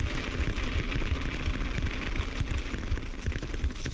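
Wind buffeting the microphone of a bike-mounted action camera at speed, with mountain-bike tyres rolling over a rough, wet dirt trail and scattered clicks and rattles from the bike.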